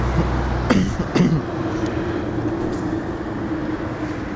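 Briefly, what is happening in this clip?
Road traffic noise with a steady vehicle hum.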